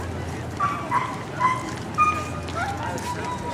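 A Samoyed giving four short high yips in quick succession, then a long drawn-out whine, over steady background chatter.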